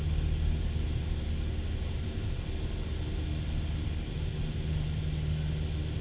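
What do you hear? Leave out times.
Cessna 172's piston engine and propeller at full takeoff power during the takeoff roll and climb-out, heard inside the cabin.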